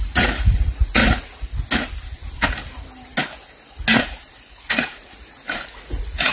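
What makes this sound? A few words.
knocking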